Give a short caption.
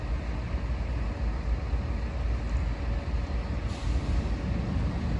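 Approaching freight train's diesel locomotives heard from a distance: a low rumble that grows louder as the train nears.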